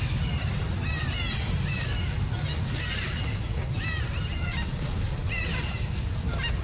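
Long-tailed macaques giving short, high squeaky calls, each one rising then falling in pitch, repeated about a dozen times at uneven intervals over a steady low rumble.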